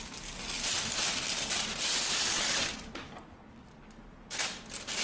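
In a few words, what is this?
plastic bag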